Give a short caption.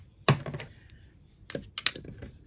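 Plastic diamond painting pens knocking and clicking against a solid-wood tray as they are set into its pin holes: about half a dozen short, separate taps and clicks with quiet in between.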